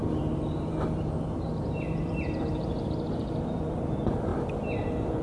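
A steady low engine drone over river ambience, with a bird repeating a short falling two-note call and giving a brief trill. A sharp knock comes about three and a half seconds in.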